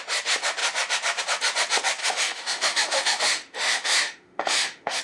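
Sanding block rubbed quickly back and forth along the edge of an MDF jig piece, about nine short strokes a second, then three slower, longer strokes near the end. It is smoothing off burrs so the edge stays flat for a template to slide along.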